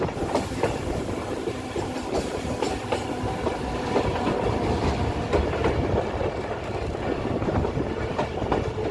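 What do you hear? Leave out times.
Passenger train running along the line, heard from an open coach window.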